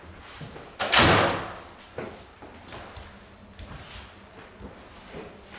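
A building door slams shut about half a second in, with a short ringing decay, followed by a few lighter knocks.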